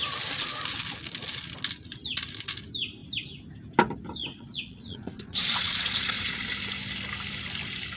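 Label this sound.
water splashing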